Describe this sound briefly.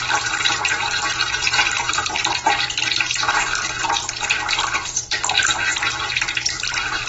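Water boiling in a saucepan of vegetables, bubbling steadily with many small crackling pops.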